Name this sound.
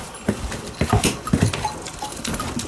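cat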